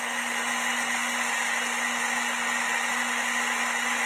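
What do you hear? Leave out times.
Silver Crest hand blender motor running continuously on its chopper bowl attachment, mincing raw mutton into keema. It is a steady, even whine with a constant low hum under it.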